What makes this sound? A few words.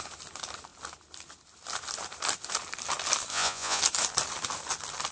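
plastic packaging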